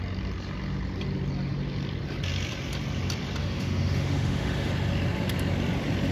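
Steady low hum of an engine running, with a few light metallic clicks from a wrench working the bolts along a diesel engine's crankshaft.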